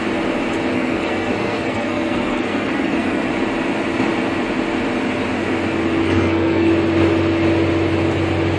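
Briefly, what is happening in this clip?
Fendt 722 Vario tractor heard from inside its cab while working with a 6 m Amazone rotary harrow: a steady drone of its six-cylinder diesel under load, with a steady hum over an even whooshing noise.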